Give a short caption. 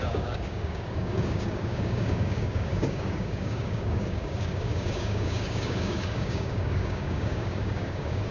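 Freight cars, mostly covered hoppers, rolling past close by: a steady rumble of steel wheels on rail.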